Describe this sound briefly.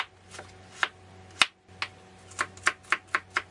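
Chef's knife chopping on a wooden cutting board: a run of sharp, uneven knocks as vegetables and sausage are cut.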